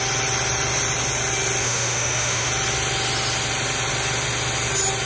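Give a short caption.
CNC router spindle running a 1/8-inch end mill through 1/8-inch 6061 aluminum, rest-machining small internal corner radii.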